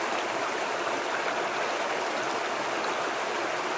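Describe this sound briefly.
Small rocky stream rushing and splashing over stones in a little cascade, a steady even rush of water.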